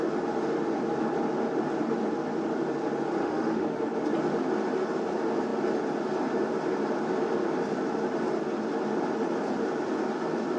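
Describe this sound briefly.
Haas SL30 Big Bore CNC turning center running a program with its spindle turning: a steady, unbroken machine hum with several held tones.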